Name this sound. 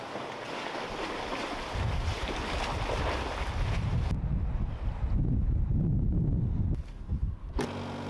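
wind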